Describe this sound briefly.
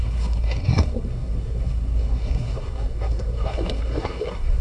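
Bankside grass and plant stems rustling and crackling against the camera, with a hand moving in shallow creek water, over a steady low rumble.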